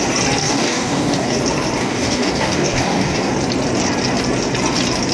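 Butter and oil sizzling in a hot aluminium pot as the butter melts: a steady hiss with fine crackles.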